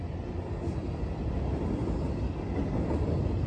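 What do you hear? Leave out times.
Freight cars rolling past close by.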